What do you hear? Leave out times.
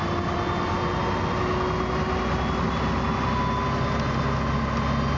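Preserved AEC double-decker bus heard from inside the saloon, its diesel engine pulling through the gears with the note climbing.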